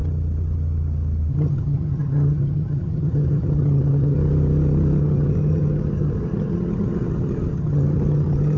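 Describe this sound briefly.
Yamaha MT-07's 689 cc parallel-twin engine pulling in low gear at city speed, its pitch rising with the throttle and dropping sharply several times as it is rolled off.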